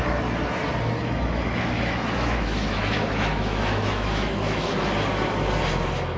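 Jet engine of a fighter jet in an aerobatic display, a loud steady rushing roar as it climbs overhead.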